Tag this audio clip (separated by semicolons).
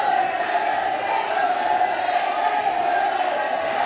angry; riot; crowd; noisy; Prison; loud; people; rowdy